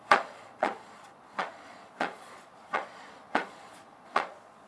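Grill brush scraping back and forth across a charcoal grill's metal grate to clean it: about seven sharp rasping strokes, roughly one every two-thirds of a second.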